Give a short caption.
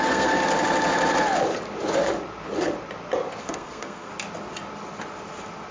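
Janome 525S electric sewing machine sewing a zigzag stitch.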